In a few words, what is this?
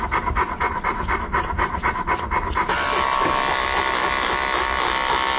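dog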